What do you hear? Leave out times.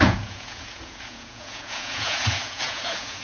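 Scattered rustling and knocks from a puppy moving about on shredded-paper bedding as a hand plays with it.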